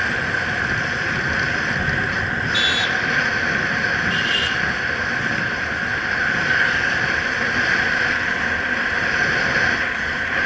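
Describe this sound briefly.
Traffic and wind noise heard from a camera riding on a bicycle in city traffic.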